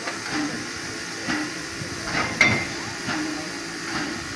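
Pt47 steam locomotive standing with steam hissing steadily and a faint regular knock about once a second. About halfway through there is one sharp metallic clank with a short ring as the screw coupling between locomotive and carriage is worked by hand.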